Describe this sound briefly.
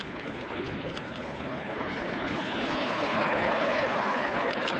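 Steady city street noise with passing traffic swelling and easing, and a few short sharp clicks.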